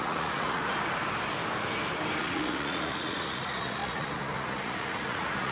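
Steady road traffic noise from a busy main road, an even wash of passing vehicles.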